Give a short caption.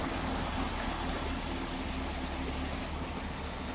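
Steady rush of muddy floodwater across a wide riverbed, with the low hum of a vehicle engine as a van and a motorcycle ford the flooded wadi.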